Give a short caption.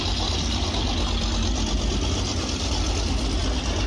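Offshore performance powerboats' inboard engines rumbling at low speed through the channel: a loud, steady, deep rumble.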